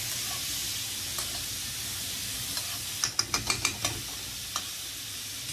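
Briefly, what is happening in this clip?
Cauliflower and masala sizzling steadily in a frying pan.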